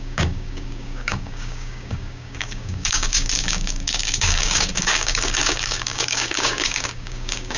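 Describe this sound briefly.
Foil trading-card pack being torn open and crinkled: a few light clicks.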